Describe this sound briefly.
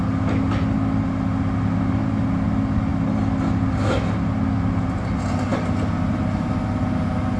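Kobelco SK235SRLC excavator's 5.8 L six-cylinder diesel running steadily under hydraulic load as the boom and bucket are worked. Half a dozen sharp metallic knocks come at intervals.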